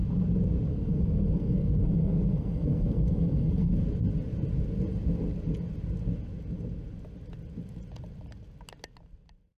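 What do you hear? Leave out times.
Long rolling thunder from a lightning strike about 900 m away.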